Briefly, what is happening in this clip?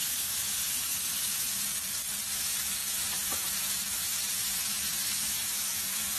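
Two chicken breasts sizzling steadily as they sear in smoking-hot olive oil in a Lodge cast iron skillet.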